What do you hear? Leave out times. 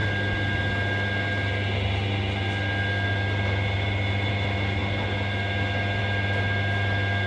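Flywheel resurfacing lathe running steadily: an even electric-motor hum with a strong low drone and several faint steady whines above it.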